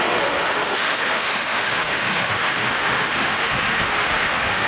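Crowd applauding: steady clapping from many hands.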